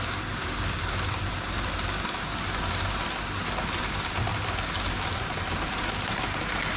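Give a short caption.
HO scale model trains running on KATO Unitrack across a truss bridge: a steady rush of small metal wheels on rail.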